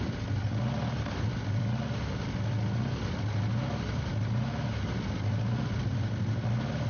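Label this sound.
car engine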